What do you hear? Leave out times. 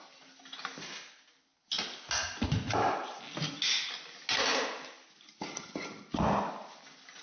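Irregular thunks, knocks and clanks as a knobby motorcycle wheel is flipped and handled on a wooden block on a concrete floor and the steel lever of a homemade bead breaker is pushed down against its tire to break the bead.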